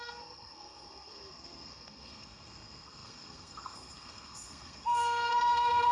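Horn of an approaching Indian Railways electric locomotive: a long steady blast trails off at the start, and about five seconds in a second long blast starts abruptly, much louder, and holds.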